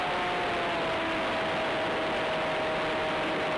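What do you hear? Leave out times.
Radio-controlled airplane's motor and propeller heard from a camera mounted on the plane: a steady, loud whine buried in heavy wind and vibration noise.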